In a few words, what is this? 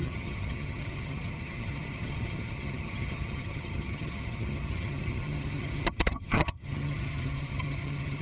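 water lapping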